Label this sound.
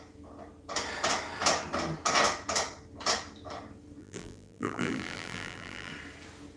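clicks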